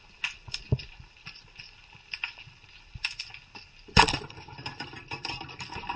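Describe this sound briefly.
Underwater sound picked up through a diver's camera housing: scattered crackling clicks over a faint hiss.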